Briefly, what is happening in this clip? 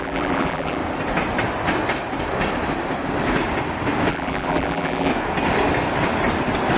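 A freight train of tank cars, led by three EMD diesel locomotives, rolls past close by. It makes a steady rumble with wheels clicking over the rail joints.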